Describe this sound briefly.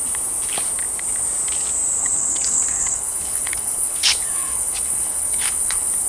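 Steady high-pitched insect chorus.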